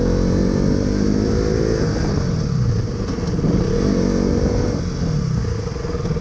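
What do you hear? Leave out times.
Single-cylinder engine of a KTM RC sport bike heard from the rider's seat, pitch rising and falling as it accelerates, changes gear and eases off along the road.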